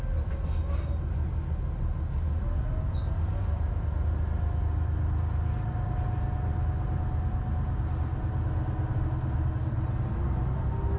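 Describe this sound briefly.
Diesel railcar running along single track with a low, steady engine drone; the engine's pitch climbs slowly as it pulls.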